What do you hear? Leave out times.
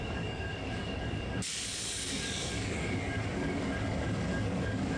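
Freight train rolling by: steel wheels on rail with a steady high-pitched wheel squeal over the rumble of the cars.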